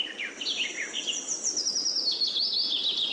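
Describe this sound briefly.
Birds chirping and singing.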